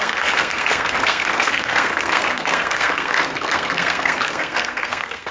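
Large crowd clapping and cheering, a dense steady applause that fades out near the end.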